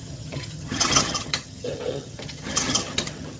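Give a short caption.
Bajaj NS 200's drivetrain and single-cylinder engine turned over slowly by hand through the rear wheel in third gear.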